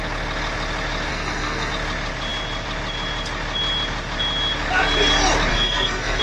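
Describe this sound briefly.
Lorry engine running steadily to power its loader crane.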